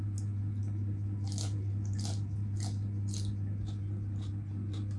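A person chewing raw lettuce leaves: four crisp crunches in the middle, then softer, shorter crunches, over a steady low hum.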